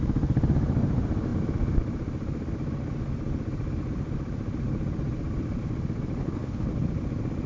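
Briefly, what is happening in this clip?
Husaberg FE 570 dirt bike's single-cylinder four-stroke engine running steadily at low revs, a pulsing thump.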